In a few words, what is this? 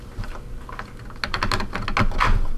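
card handling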